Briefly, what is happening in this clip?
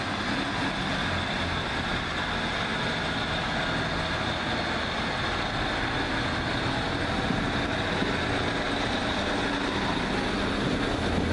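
Diesel multiple units at a station platform.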